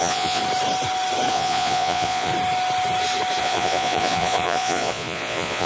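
Shop vacuum running with a steady whine, with wood chips and debris rattling up through the hose nozzle as it sweeps over the board. About five seconds in, the whine drops slightly in pitch.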